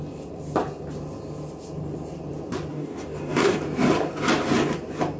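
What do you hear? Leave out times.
Hands crumbling and squeezing dry gym chalk mixed with laundry detergent powder: soft crunching and rubbing of powder and grit.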